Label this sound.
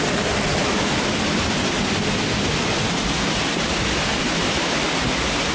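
waterfall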